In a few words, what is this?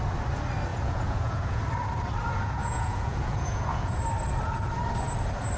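street noise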